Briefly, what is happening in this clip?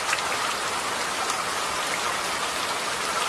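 Steady rain falling: a constant, even hiss dotted with fine ticks of drops.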